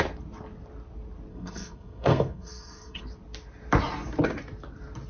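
Kitchen knife and raw chicken knocking on a plastic cutting board while the meat is scored: four thuds, the loudest a bit over one and a half seconds in, with faint handling sounds between.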